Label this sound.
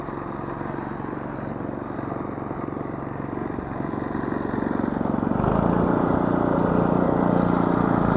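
snowblower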